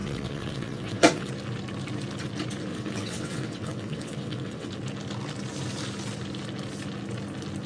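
A pot of fish in vinegar and coconut milk simmering with a steady bubbling. One sharp knock comes about half a second in.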